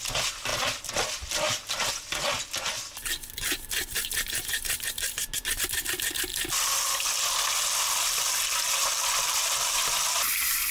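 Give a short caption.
Raw shucked oysters being washed by hand in a plastic bowl of water at a kitchen sink, with irregular splashing and sloshing as they are stirred.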